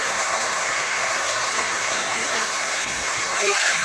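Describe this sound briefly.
Electric stand mixer running steadily as it whips cream cheese, a motor whine over the whirr of the beater.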